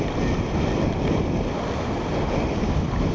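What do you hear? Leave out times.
Wind buffeting a helmet-mounted camera's microphone as a skier runs downhill.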